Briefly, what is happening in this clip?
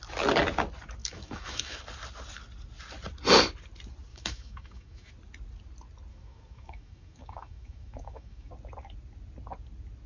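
A person eating instant noodles close to the microphone.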